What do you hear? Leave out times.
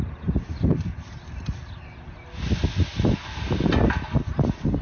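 Wind buffeting the microphone.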